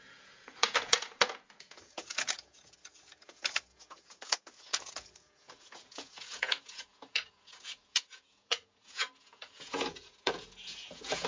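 Irregular knocks, clinks and clatter of hard objects being set down and shifted on an aluminium plate inside an MDF box, loading it with weight while the glue underneath cures.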